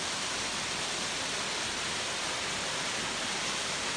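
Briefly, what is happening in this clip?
Steady rushing of a mountain waterfall cascading down a rock face, an even, unbroken roar of falling water.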